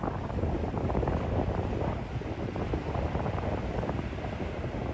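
Wind buffeting the microphone, with the wash of sea waves under it.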